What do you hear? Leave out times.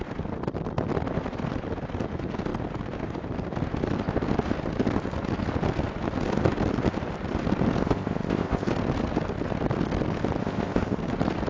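Snowmobile engine and track running at speed over snow, with wind rushing over the microphone.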